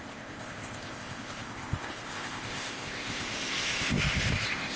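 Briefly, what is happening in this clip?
Steady heavy rain, with a car driving past on the wet street.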